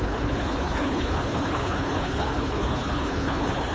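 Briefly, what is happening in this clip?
Boat engine running steadily underway, a constant low hum under a loud rush of water.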